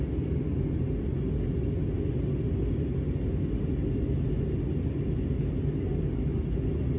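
Jet airliner cabin noise in flight: the engines and the rushing air outside blend into a deep, steady rumble.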